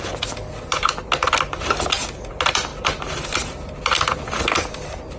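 Small screwdriver turning a handle screw into the plastic body of a Sebo BP60 cordless vacuum: irregular light clicks and ticks in small clusters of two to four.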